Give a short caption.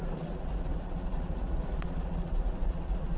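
Scania CL94UB city bus heard from inside the cabin: its diesel engine runs with a steady low hum.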